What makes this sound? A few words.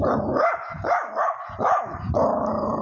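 dog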